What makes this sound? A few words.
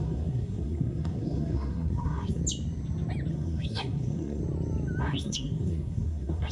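animal calls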